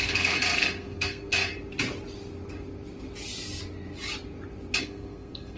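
Rubbing and rustling of hands and clothing against skin and the padded treatment table during a chiropractic adjustment, with a few short sharp clicks.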